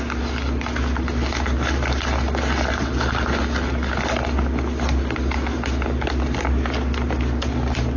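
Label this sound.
paper wrapper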